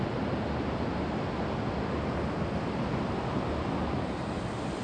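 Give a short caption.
Mountain river rushing over boulders and down small cascades, a steady hiss of running water.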